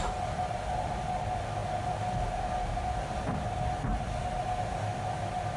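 Express passenger train running at speed, heard from inside a coach: a steady low rumble of the wheels on the track with a steady whining tone over it. A few sharp knocks come through, the loudest about three and a half seconds in.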